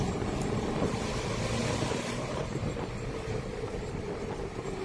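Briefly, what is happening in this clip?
Ford 2.2-litre four-cylinder turbodiesel, fitted with an F5V billet-wheel turbo, accelerating hard, heard from inside the cabin.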